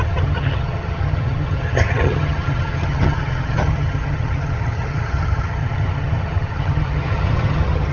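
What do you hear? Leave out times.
John Deere 544K wheel loader's diesel engine running and working harder under load as it backs up, dragging an overturned tractor out of a ditch by a chain.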